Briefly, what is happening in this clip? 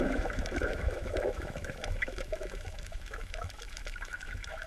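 Underwater sound heard through a GoPro's waterproof housing: a muffled low rumble of moving water.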